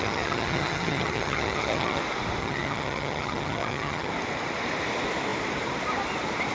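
Steady wash of small ocean waves breaking along the shore, with faint distant voices of people on the beach.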